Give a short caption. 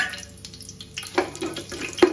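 Whole spices (bay leaves, cinnamon sticks and seeds) sizzling and crackling in hot oil and ghee in an aluminium pot, stirred with a wooden spatula.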